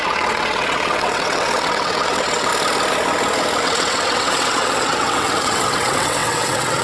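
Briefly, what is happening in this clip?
Heritage diesel locomotive hauling a passenger train, approaching and passing close by.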